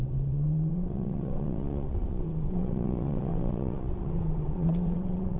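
Chevrolet Camaro SS V8 with its dual-mode exhaust, heard from inside the cabin while driving. The engine note climbs under acceleration for about a second and a half, then settles into a steady cruise.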